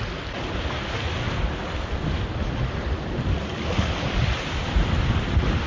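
Wind blowing on the microphone over the steady wash of small sea waves.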